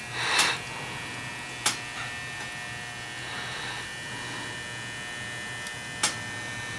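KitchenAid long-slot toaster toasting with its elements powered, giving a steady low electrical hum. A few sharp ticks stand out, one about one and a half seconds in and another near the end.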